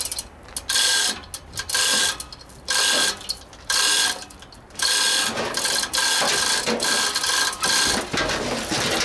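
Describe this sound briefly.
Manual chain hoist on a steel gantry being hand-pulled, its gears and pawl clicking in repeated ratcheting bursts as it lifts an engine.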